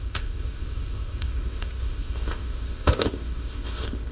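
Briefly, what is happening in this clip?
Curry frying in hot oil in a nonstick pan: sharp clinks of a metal spoon against a glass jar and the pan.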